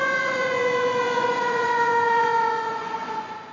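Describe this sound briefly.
Road traffic noise as an ambulance and cars pass, swelling and fading, with a faint steady tone underneath.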